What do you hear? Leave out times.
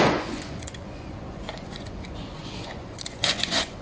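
Hand handling of electric fence polytape and a stainless steel buckle splicer: the woven tape rustling and scraping as it is pulled through, with light metallic clicks and ticks from the buckle.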